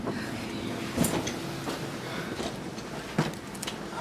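Bags and luggage being handled and set down, with a couple of sharp knocks, one about a second in and another near the end.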